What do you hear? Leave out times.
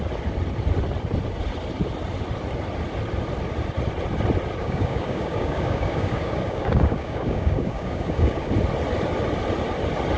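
Sea waves breaking and churning over rocks, a continuous surf wash under heavy wind buffeting on the microphone that adds a low rumble.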